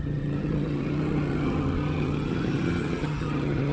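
Royal Enfield Meteor 350's air-cooled 349cc single-cylinder engine pulling under acceleration, its pitch rising steadily. About three seconds in the pitch drops suddenly with a gear change, then climbs again.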